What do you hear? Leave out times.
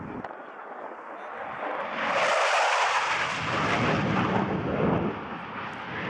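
Jet noise from an F-4F Phantom II's twin J79 turbojets flying low display passes.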